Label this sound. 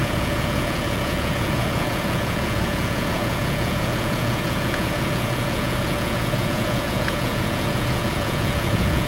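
vehicle engine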